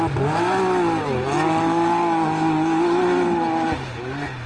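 Side-by-side UTV race car engine revving hard, its pitch jumping up and down and then held at high revs for about two seconds as it drives over dirt, before dropping near the end.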